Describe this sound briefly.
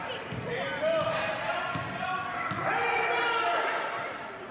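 Voices of spectators and players in a gymnasium, with basketballs bouncing on the hardwood court.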